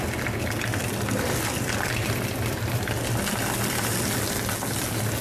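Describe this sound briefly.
Sea bass portions frying in hot oil in a pan on a gas hob.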